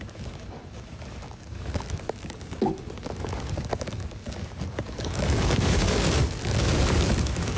Sound effects > Human sounds and actions
711 N 125th Plaza
Sucking my bf’s best friend off when my bf left for work (huge 9 inch bbc)
Cheating, Oral, orgasm